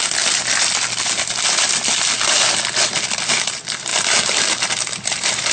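The plastic wrapper of a Hostess Suzy Q's snack cake crinkling in the hands as it is torn open, with irregular crackles throughout.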